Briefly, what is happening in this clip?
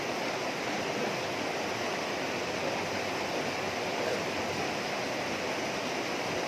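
River water rushing steadily over rocks and shallow rapids.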